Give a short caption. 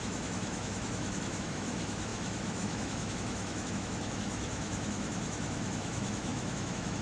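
Pink colored pencil scratching on paper while shading a drawing, over a steady background hiss.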